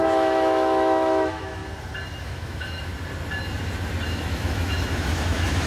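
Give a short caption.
Amtrak GE P42DC Genesis diesel locomotives pulling away with a steady low engine rumble, their horn sounding for the grade crossing ahead.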